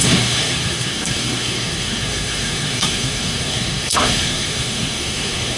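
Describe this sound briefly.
Computer mouse clicking.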